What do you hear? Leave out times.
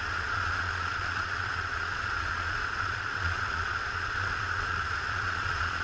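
Motorcycle riding at a steady road speed: a constant rush of wind noise over the camera with a low engine drone underneath, holding even throughout.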